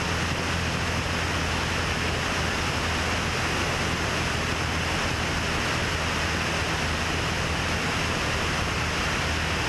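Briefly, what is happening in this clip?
Single-engine propeller plane in steady cruise: the piston engine and propeller drone at a constant pitch under a loud, even rush of airstream noise over the microphone.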